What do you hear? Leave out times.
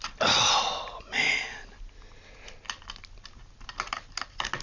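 Small metallic clicks and taps of a lock and its lock-picking tools being handled by hand.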